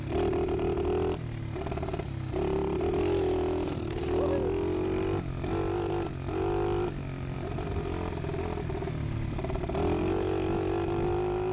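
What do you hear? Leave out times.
Small pit bike engine riding under repeated bursts of throttle, its pitch climbing as it pulls and dropping in short breaks where the throttle is closed.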